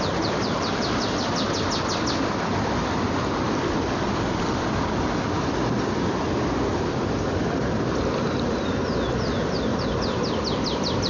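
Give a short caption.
Steady rush of a fast-flowing stream.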